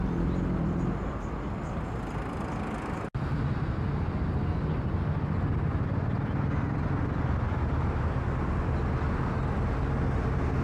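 Several sport motorcycle engines idling together in a low, steady hum. It cuts out briefly about three seconds in and gets louder near the end.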